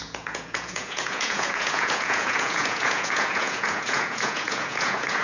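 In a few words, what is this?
applause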